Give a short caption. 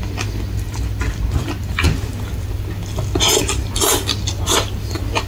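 Close-up mouth sounds of eating.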